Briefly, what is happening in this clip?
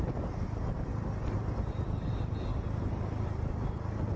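Motorcycle on the move on a city road: a steady low rumble of engine, road and wind noise on the microphone.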